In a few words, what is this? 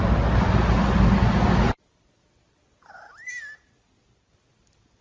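cat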